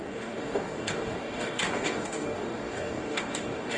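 A few light, irregular metallic ticks over low hiss: a small screwdriver turning out a screw from a sewing machine's needle plate.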